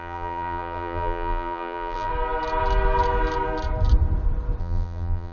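Diesel locomotive air horn sounding one long chord-like blast that cuts off about three and a half seconds in, with a run of quick sharp ticks near its end. A low rumble runs underneath and grows louder once the horn stops, with strong wind buffeting the microphone.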